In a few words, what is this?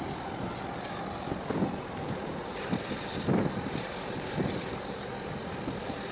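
engine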